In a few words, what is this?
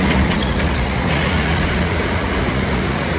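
tram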